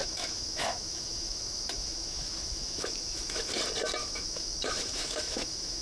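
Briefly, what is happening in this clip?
Steady high-pitched drone of forest insects.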